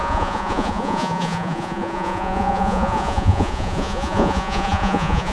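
Cattle bawling: many cows calling at once, their drawn-out calls overlapping and rising and falling, over a steady low rumble.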